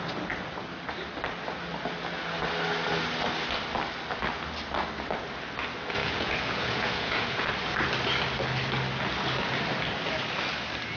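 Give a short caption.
Running footsteps on a paved street: irregular, sharp steps that go on throughout.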